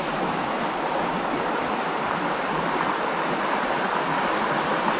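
Steady rushing of a fast-flowing mountain river.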